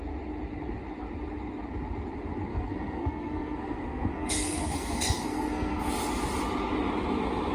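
Electric locomotives hauling a train past: a steady running rumble with a constant hum that grows slowly louder. Two short bursts of hissing come about four and a half and five and a half seconds in.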